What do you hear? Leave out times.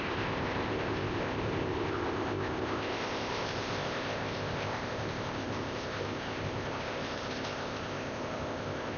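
CSX diesel freight locomotives passing with a steady deep engine rumble.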